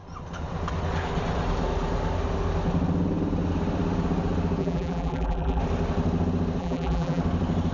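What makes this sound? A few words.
motorcycle engine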